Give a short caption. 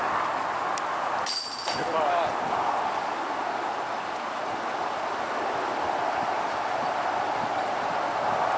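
Strong, steady wind noise throughout.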